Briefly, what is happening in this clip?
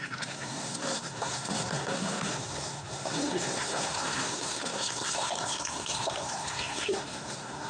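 A small hooked carp splashing and thrashing at the water's surface as it is drawn over a landing net, with water sloshing around the net.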